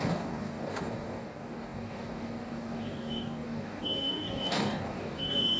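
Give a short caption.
Inside a DUEWAG B80D light-rail car standing at a stop.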